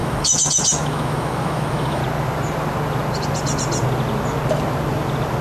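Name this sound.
great tit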